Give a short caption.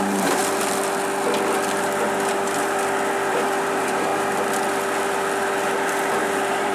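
Feed mill running loudly and steadily while grinding pig feed, with a constant hum.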